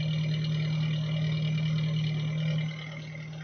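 2010 Maruti Gypsy's 1.3-litre four-cylinder petrol engine idling steadily, heard close to the tailpipe. It gets quieter about two and a half seconds in.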